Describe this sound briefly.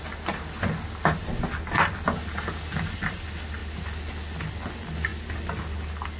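Wooden spoon stirring diced onions in a ceramic-lined frying pan, making scattered light taps and clicks against the pan.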